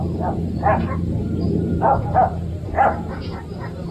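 Dog barking repeatedly, short barks coming in uneven pairs, over a steady low rumble.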